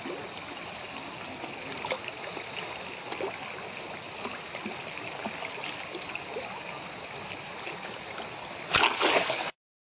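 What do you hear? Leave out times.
Water running and splashing in a concrete fish pond, a steady hiss with small splashes.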